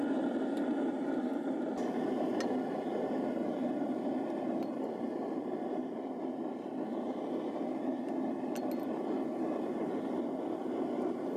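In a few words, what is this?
furnace burner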